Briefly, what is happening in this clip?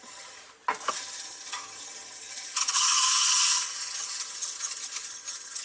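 Dry uncooked rice pouring from the spout of a plastic rice dispenser into a small clear plastic cup.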